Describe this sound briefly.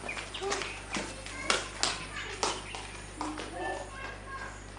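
Short voices calling out.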